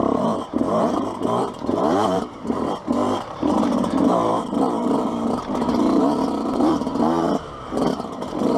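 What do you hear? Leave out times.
Yamaha YZ125 single-cylinder two-stroke dirt bike engine revving up and down hard, the throttle chopped and reopened over and over as it is ridden over rough trail, heard through a helmet-mounted camera.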